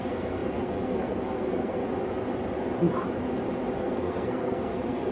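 A steady machine hum at an even level, with a brief grunt from a man's voice about halfway through.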